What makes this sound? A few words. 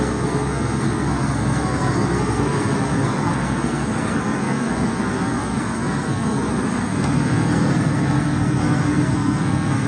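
engine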